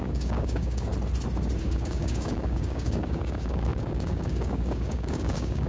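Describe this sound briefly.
Wind buffeting the microphone in the open cargo bed of a moving Mahindra Bolero pickup, over the truck's steady low road and engine rumble.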